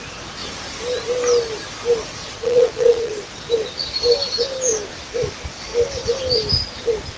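A dove cooing: a low three-note phrase of two longer coos and a short one, repeated about four times, starting a little over half a second in. Faint high chirps of small birds sound above it.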